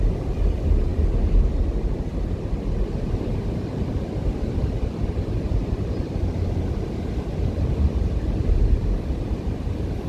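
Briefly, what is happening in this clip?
Wind buffeting the microphone in uneven low gusts over the steady wash of ocean surf on a beach.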